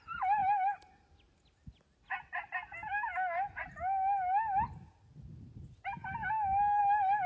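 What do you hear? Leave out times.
Several canines howling and yipping in bouts. Quick short yips run into long howls with a quavering, wobbling pitch, and more than one voice overlaps.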